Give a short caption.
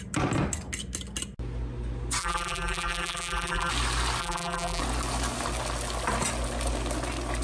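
Spoon beating eggs in a small ceramic bowl, a rapid run of light clicks against the bowl.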